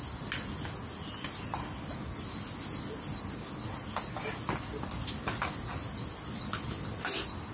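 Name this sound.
insects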